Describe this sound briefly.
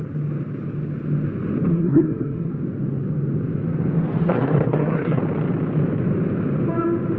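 Propeller aircraft engines running steadily, with a low hum and a few rises and falls in level.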